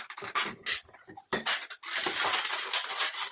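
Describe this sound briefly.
White latex modelling balloon (160-size) being twisted by hand into bubbles, the rubber rubbing, crackling and squeaking in irregular spells, with a few short high squeaks.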